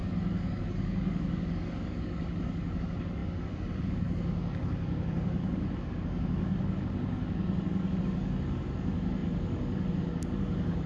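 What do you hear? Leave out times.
Diesel engines of a river towboat pushing barges, running with a steady low drone.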